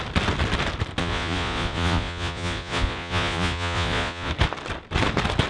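Thin plastic bags crinkling and rustling as they are grabbed and pulled by hand, a dense run of quick crackles.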